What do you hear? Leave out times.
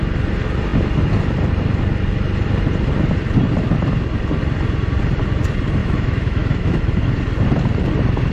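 Honda CRF300L Rally's single-cylinder engine running as the bike rides along a dirt track, with tyre and road noise.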